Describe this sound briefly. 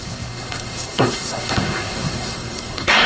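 Small handling sounds from gloved hands preparing a finger-prick blood test: a few sharp clicks and a short rough scrape.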